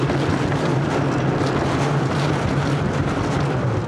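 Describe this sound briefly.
Summer toboggan sled running down a stainless-steel trough.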